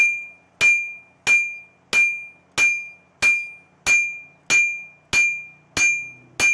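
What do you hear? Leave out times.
Hand hammer striking red-hot leaf-spring steel on an anvil while forging a sickle blade.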